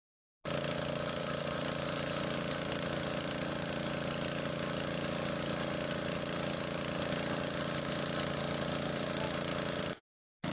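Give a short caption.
Dando Terrier drilling rig running while drilling: a steady engine drone with a fast, even mechanical rattle.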